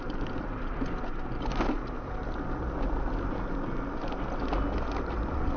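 Mobility scooter riding over rough, cracked asphalt: a loud, steady rumble of tyres and drivetrain with scattered rattles and knocks as it bumps along.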